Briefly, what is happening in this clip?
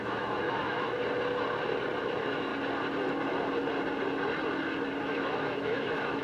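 Galaxy CB radio receiving a crowded channel: steady static hiss with whining heterodyne tones and garbled, overlapping transmissions from several stations at once, the cross-talk of doubled-up signals.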